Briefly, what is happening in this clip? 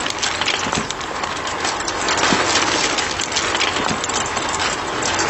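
Steady mechanical running noise with a low hum and irregular crackling and clicking, typical of a small motor-driven model tractor working.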